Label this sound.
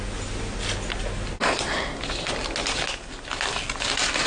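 paper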